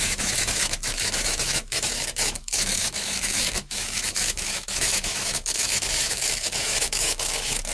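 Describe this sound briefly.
Velcro strips being ripped apart by hand, one strip after another: a continuous tearing rip broken by short pauses between pulls.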